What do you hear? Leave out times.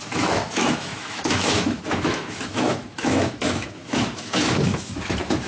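Large corrugated cardboard carton being cut open with a box cutter and its flaps torn and pulled back.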